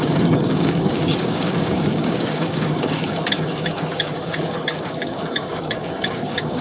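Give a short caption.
Steady engine and road hum heard inside a moving car.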